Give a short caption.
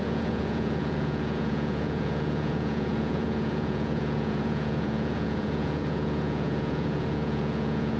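Cessna 140 light plane's engine and propeller running in flight, a steady drone that does not change.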